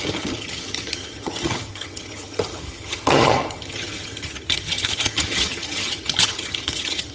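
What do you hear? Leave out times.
Plastic bag crinkling and rustling as a tool is unwrapped from it, with cardboard packaging shifting.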